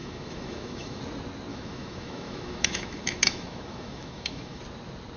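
Sharp metallic clicks from a spring-loaded jumper cable clamp being handled as the cable's terminal lug is fitted into its jaw. Three come close together about halfway through, then one more about a second later.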